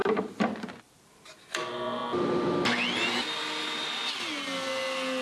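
A few knocks and clicks as a dust-collection hose quick-connect is fitted to a benchtop planer's dust port. Then a sharp click and motors start: a steady hum, joined about three seconds in by a rising whine that spins up to speed and settles into a steady run.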